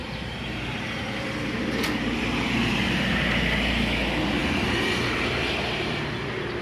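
A road vehicle passing by, its sound swelling to a peak about three and a half seconds in and then fading away.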